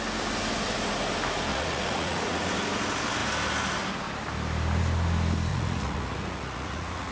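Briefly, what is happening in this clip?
Honda Monkey's Takegawa 107cc single-cylinder four-stroke engine running through an OVER Racing exhaust, holding a steady idle.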